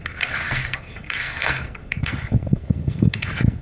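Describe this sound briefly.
Irregular clicking and rattling of LEGO Technic plastic parts.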